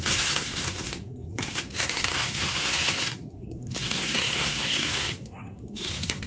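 Plastic snack wrapper crinkling and rustling as it is pushed through and slid down a tube of lei netting, in three long stretches with short pauses about one and a half, three and a half and five and a half seconds in.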